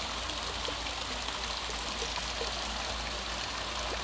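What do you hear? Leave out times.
Water jets of an ornamental fountain splashing steadily into its basin.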